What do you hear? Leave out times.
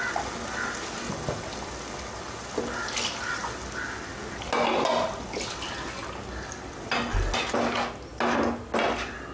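Perforated steel spoon stirring a thin tamarind kuzhambu in a metal pot.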